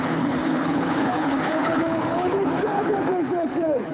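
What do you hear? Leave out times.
A pack of modified sedan race cars on a dirt speedway, several engines revving up and down over one another as they go through the turns.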